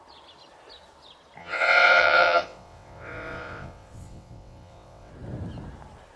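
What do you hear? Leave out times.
Valais Blacknose sheep bleating.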